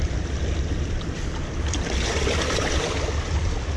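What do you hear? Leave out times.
Wind buffeting the microphone in a steady low rumble, over waves washing against breakwater rocks.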